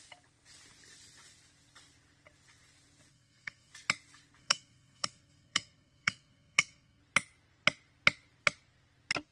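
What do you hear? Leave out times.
A broad-bladed knife chopping at a green bamboo stick held on a wooden log, making sharp separate chops.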